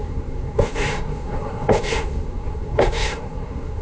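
Knife cutting a strip of rolled dough into diamond-shaped pieces on a wooden board, the blade knocking on the board three times, about a second apart.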